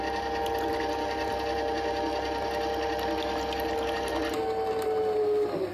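Electric vertical slow juicer's motor and auger running with a steady whine as it presses lemons. The sound shifts a little over two-thirds in, and the pitch sags briefly near the end.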